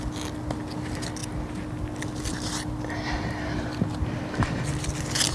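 Gloved hands rummaging and digging through loose garden soil in a potato bed, with irregular crunches, scrapes and soft knocks. A faint steady hum sits underneath.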